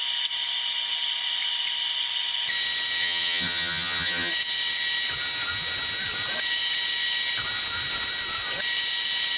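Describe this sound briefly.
Grizzly jointer-planer running with a steady high-pitched whine of several tones.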